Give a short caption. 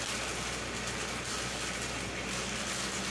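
Thick tomato chutney with melted palm jaggery bubbling in a kadai over a gas flame.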